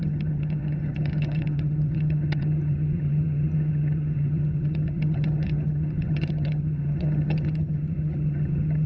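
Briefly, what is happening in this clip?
Car driving fast on a gravel road, heard from inside the cabin: a steady engine drone with clusters of sharp clicks from gravel and stones hitting the underbody.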